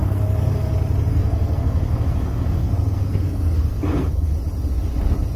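Semi truck's diesel engine running at low revs, heard from inside the cab, as the truck pulls away slowly in first gear with the clutch just let out. Two brief bursts of noise come near the end.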